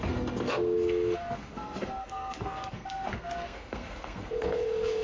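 Cordless phone dialing: a brief dial tone, then a quick run of keypad touch-tone beeps as a number is entered, then a long steady ringing tone on the line as the call goes through.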